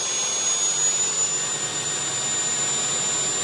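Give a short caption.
Electric drill spinning the shaft of a Delphi DFP1 common-rail high-pressure diesel pump through a socket, priming the pump with fuel until no air bubbles are left. A short run that whines up and winds down with falling pitch, a brief blip.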